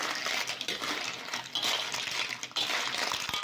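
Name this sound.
wok stir-frying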